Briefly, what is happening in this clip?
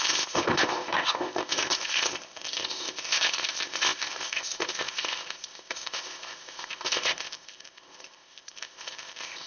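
Paper and plastic packaging crinkling and tearing as it is handled and opened, in several long stretches of crackling with short pauses between them.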